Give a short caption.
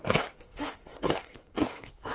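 Close-miked eating of crispy deep-fried chicken.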